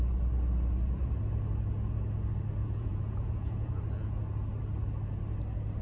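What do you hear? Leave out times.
Steady road noise and engine drone inside a car at highway speed.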